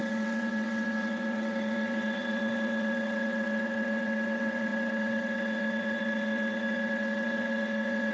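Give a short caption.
Makita 18V brushless 2-gallon wet/dry vacuum switched on at setting one, its lowest: a click.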